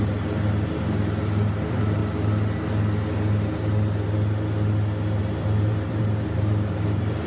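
Grasshopper 325D out-front mower's three-cylinder Kubota diesel engine running steadily as the mower drives along, a low drone with a slow, regular swell in loudness.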